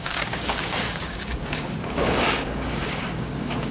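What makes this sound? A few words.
paper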